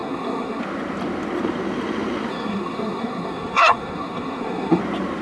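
A dog's single short yelp about three and a half seconds in, rising sharply in pitch, over the steady low hum of a car cabin with the car standing still; a fainter short sound follows about a second later.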